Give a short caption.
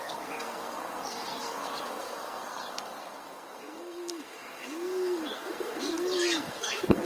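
Doves cooing.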